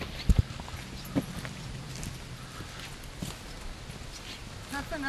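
Footsteps of hikers on a rocky dirt trail, a few scattered knocks, the loudest about half a second in.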